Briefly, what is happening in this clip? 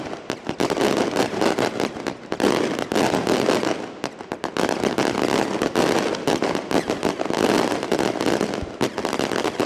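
Maltese daylight fireworks battery: rapid, dense volleys of bangs and crackling reports from shells bursting overhead, with a few brief lulls.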